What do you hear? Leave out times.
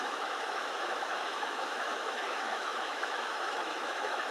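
Steady rushing of a flowing creek, even and unbroken.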